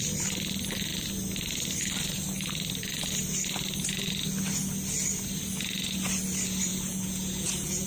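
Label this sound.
frog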